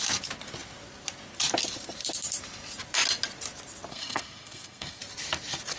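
A carpet knife cutting the end off a strip of 3 mm leather on a workbench: a string of short, sharp clicks and scrapes, with a quick run of four about two seconds in and a louder one about a second later.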